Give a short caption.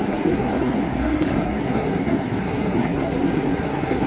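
Steady, even rumble of a heavy night thunderstorm's rain.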